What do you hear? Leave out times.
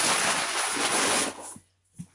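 A large cardboard shipping box being torn open by hand: rough tearing, scraping and rustling of cardboard and packing.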